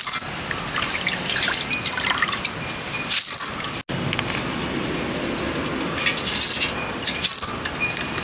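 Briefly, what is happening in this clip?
Hands swishing and rubbing red rice in water in a steel pot.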